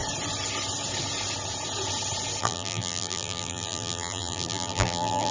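Chicken pieces sizzling in hot oil in a stainless steel pot while a metal spoon stirs them, over a steady hum. The spoon clinks sharply against the pot three times: near the start, in the middle and near the end.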